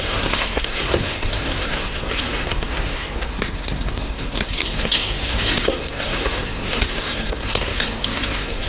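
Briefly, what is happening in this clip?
Bare hands crushing and squeezing blocks of reformed gym chalk into powder: a dense, steady crunching and crackling made of many small clicks.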